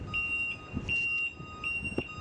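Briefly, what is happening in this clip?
Street traffic and a truck engine running.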